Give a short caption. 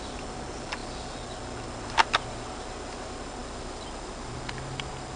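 Bolt of an AGM L96 spring-powered airsoft sniper rifle being worked to cock it for the next shot. It gives a few sharp clicks and clacks.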